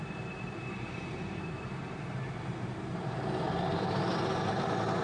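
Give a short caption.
Freight train cars rolling steadily through a grade crossing, with road vehicles passing close by.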